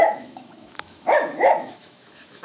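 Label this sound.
dog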